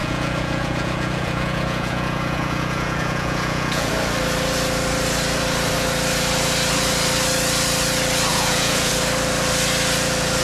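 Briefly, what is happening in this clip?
Pressure washer running steadily, its motor and pump making a constant hum.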